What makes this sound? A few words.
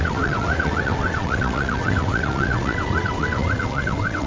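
fire engine siren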